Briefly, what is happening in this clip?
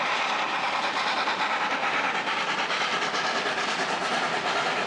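Pannier tank steam locomotives working a passenger train up the Lickey Incline, the continuous noise of the train passing.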